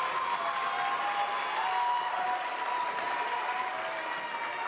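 Crowd applauding, with several long, steady high notes held over the clapping.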